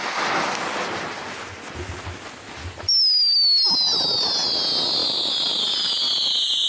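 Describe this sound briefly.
Whistling fireworks.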